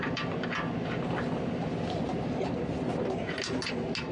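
Irregular sharp clicks and taps of a metal hand tool prying at an exhaust gas temperature sensor's wiring clip and connector, over a steady background hum. The loudest snaps come a little under three and a half seconds in.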